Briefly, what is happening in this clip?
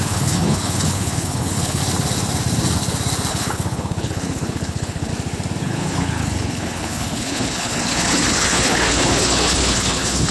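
Motorcycle engine running steadily as it rides along.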